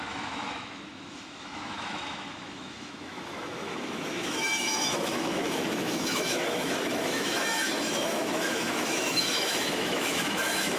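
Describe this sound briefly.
Alco RS32 diesel locomotive.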